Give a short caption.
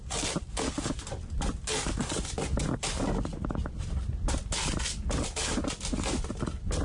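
Shovel digging out yellow flotation foam from an aluminum boat hull: the foam crunches and crumbles and the blade scrapes, in quick irregular strokes throughout.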